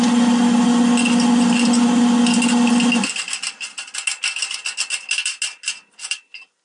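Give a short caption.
Small metal clinks and clicks of nuts, washers and the steel dethatcher extension being handled and fitted.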